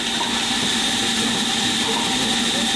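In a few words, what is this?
steam locomotive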